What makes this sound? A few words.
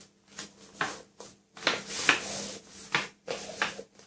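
paper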